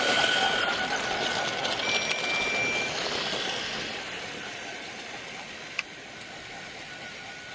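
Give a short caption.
Motorised toy train running along its track with a steady whine.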